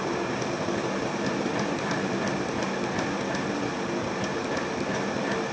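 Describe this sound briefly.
Hydraulic forging press running steadily while it squeezes a red-hot steel billet: an even hum from its motor and pump under a constant rushing noise.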